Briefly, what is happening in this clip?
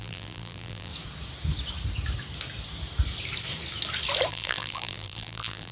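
A collapsible umbrella trap (bubu payung) being hauled out of a creek by its rope and set down on the bank, with water dripping off it and scattered rustles and knocks, over a steady high insect drone.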